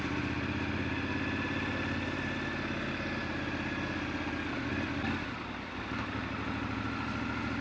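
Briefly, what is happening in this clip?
Scrambler motorcycle engine running under way.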